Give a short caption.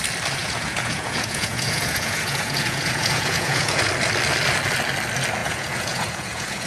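TrackMaster Revolution Mike motorized toy engine running around plastic track, pulling its tender and a ballast truck: a steady whir of the small motor and wheels.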